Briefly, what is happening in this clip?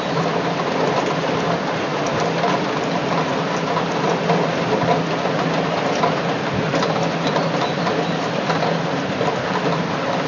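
Steady rain falling, heard from an open window, with many individual drops ticking on nearby surfaces over an even hiss and a faint low steady hum beneath.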